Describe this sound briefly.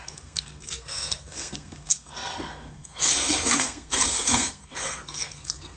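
Wide hand-made noodles in broth being slurped in three loud bouts, with wet chewing and lip smacks in between.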